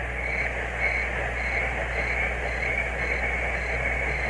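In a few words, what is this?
cricket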